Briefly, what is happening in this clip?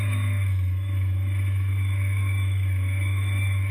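Engine of a tracked Kanga Kid mini skid steer running steadily, heard close up from on the machine as it drives and works its log grapple.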